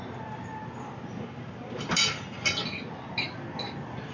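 Tableware clinking and clattering during a meal: a few short sharp knocks of dishes, glass and utensils starting about halfway through, the first the loudest, after a quiet stretch of room tone.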